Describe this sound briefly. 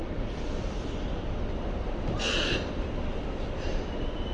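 MTR Light Rail Phase III tram car arriving at the platform.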